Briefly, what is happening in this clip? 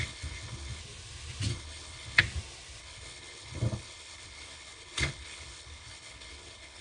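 Kitchen knife cutting through a peeled sweet potato and knocking on a wooden cutting board.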